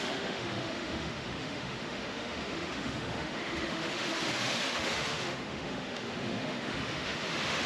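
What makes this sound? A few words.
fountain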